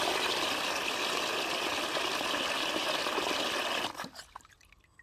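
Water gushing from the float valve into a part-filled cast-iron high-level cistern, splashing onto the water surface, then shutting off abruptly about four seconds in. The float valve is worn but still shuts off when its arm is lifted.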